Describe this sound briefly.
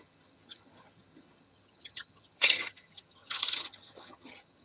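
Insects chirring steadily at a high pitch, with scattered small clicks and smacks from hand-eating and chewing.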